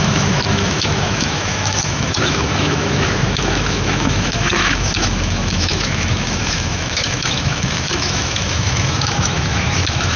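Several people eating grilled salmon fins by hand: chewing and lip smacks heard as scattered short, sharp clicks at irregular intervals over a faint steady background.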